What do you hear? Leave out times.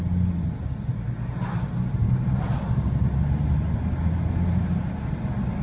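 Vauxhall Vectra CDTi turbo-diesel under way, heard from inside the cabin: a low engine drone with a faint turbo whistle above it. The car is remapped and has a Pipercross air filter and air box mod.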